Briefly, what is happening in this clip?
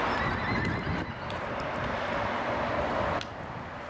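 A pony's hooves cantering and landing on a sand arena surface under a steady rush of outdoor noise.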